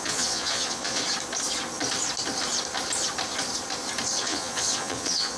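Cat pawing and scratching at the glass panes of a door to be let in. Its paws make quick, irregular scrapes and squeaks against the glass, a few a second.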